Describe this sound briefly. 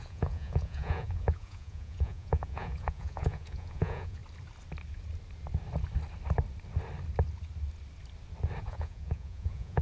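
Sea kayak being paddled: water splashing and dripping off the paddle blades and lapping at the hull in quick, irregular splashes, over a steady low rumble.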